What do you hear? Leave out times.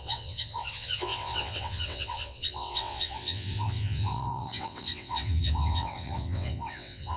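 A frog chorus at a waterhole.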